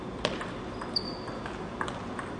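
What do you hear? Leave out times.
A plastic table tennis ball bouncing and tapping now and then between points.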